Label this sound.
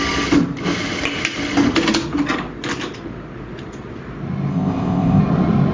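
sewing machine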